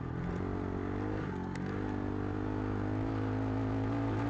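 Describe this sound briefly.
Mitt 278 125cc scrambler's single-cylinder engine pulling along a rough dirt track.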